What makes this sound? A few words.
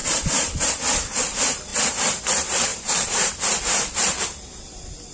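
winnowing tray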